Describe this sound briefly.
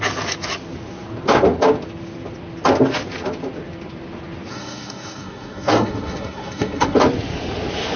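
Cut hedge branches being dragged and heaved onto a trailer: leafy rustling broken by several sharp knocks.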